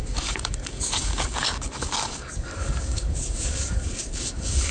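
A hand digging a half-buried agate out of sand and river stones: a string of separate short scrapes and clicks of stone and grit, over a low rumble.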